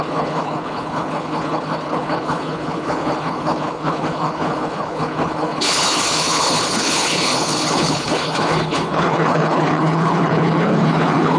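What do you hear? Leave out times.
Jelcz 120M/3 city bus heard from inside the passenger cabin: the engine and driveline whine falls as the bus slows, runs quieter for a while.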